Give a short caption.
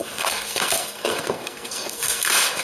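A cardboard shipping box being opened by hand.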